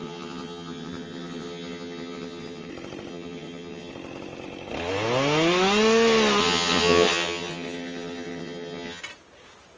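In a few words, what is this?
chainsaw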